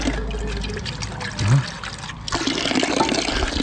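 Water running from an outdoor garden tap into a bowl, the stream splashing steadily as the bowl fills.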